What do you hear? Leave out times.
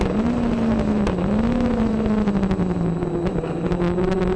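Legend race car's Yamaha motorcycle engine, heard from on board at racing speed.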